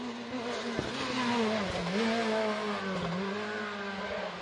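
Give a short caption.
Hillclimb race cars accelerating hard out of a hairpin one after another, including a Lancia Delta Integrale. Their engines are revved high, and the pitch climbs and drops again at each gear change.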